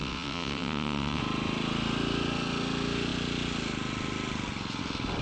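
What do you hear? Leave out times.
Small gas-engine garden tiller running under load as its tines churn soil, the engine speed rising and falling several times.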